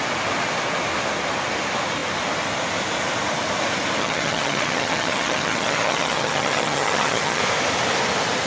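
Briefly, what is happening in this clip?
Wild mountain river rushing over rocks and cascading between boulders: a steady rush of white water.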